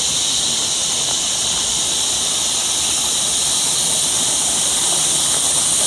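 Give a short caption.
Chorus of many cicadas.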